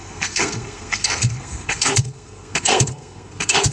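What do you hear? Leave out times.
Diesel pile hammer on a converted Komatsu PC200 excavator driving a concrete spun pile.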